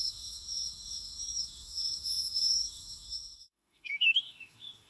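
Crickets chirping in a steady, even pulse that cuts off about three and a half seconds in; after a brief gap, birds start chirping in short quick calls.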